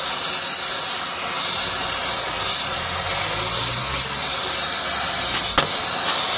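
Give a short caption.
Gas torch burning with a loud, steady hiss, its flame played onto a rusted fitting on a steam locomotive's underframe.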